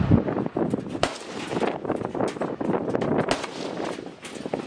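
Gunfire: scattered sharp cracks of shots, the clearest about a second in and another past the middle, over a rough noisy background.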